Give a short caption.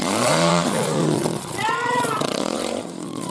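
Trials motorcycle engine idling and blipped repeatedly, its pitch rising sharply and falling back several times.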